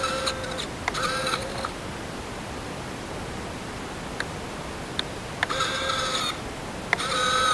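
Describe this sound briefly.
Retractable landing gear servos on a small electric RC warbird whining as the gear is cycled up and down. There are six short whirs in three pairs, with a few light clicks between them, as the retracts are tested after a rough landing.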